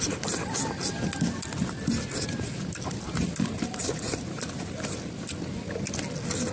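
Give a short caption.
Close-up chewing and lip-smacking of a person eating rice by hand, with many irregular wet mouth clicks.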